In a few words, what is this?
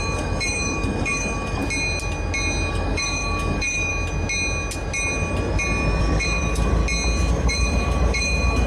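diesel locomotive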